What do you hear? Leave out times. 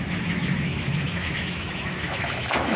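A young macaque leaps into a pond.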